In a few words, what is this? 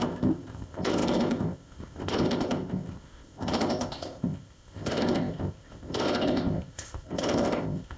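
ratchet wrench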